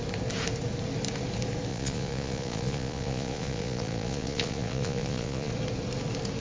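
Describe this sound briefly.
Methanol fire tornado burning in a spinning mesh basket: a steady rushing flame noise with a few small crackles scattered through it.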